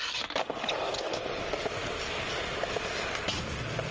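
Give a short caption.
Skateboard wheels rolling on smooth concrete, with repeated sharp clacks of the board popping, landing and hitting ledges.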